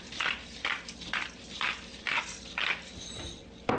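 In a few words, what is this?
pepper grinder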